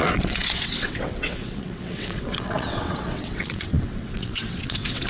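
Knocks and water sloshing as a freshly sawn black mangrove log is grabbed and tugged in the river, loudest in the first half second, then a few fainter knocks. Birds chirp faintly in the background.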